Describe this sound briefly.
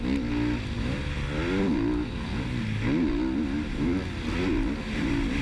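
Honda motocross bike's engine revving hard and dropping back over and over, its pitch climbing through each burst of throttle and falling on shifts and corners.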